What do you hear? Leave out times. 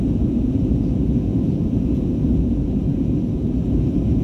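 Steady, loud low rumble of a jet airliner's cabin in flight after take-off, engine and airflow noise heard from a window seat by the wing.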